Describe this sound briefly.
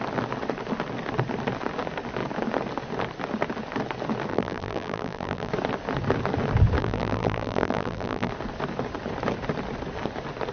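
Heavy rain falling steadily, a dense patter of drops on surfaces. A low rumble of thunder comes late on.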